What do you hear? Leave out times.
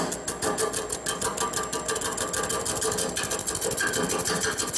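Shallow gouge cutting into an irregular, green firewood blank spinning slowly on a wood lathe.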